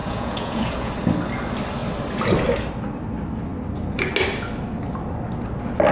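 Kitchen tap running into a sink, then shut off about three seconds in, followed by knocks of kitchenware and a loud clank with a brief ringing near the end.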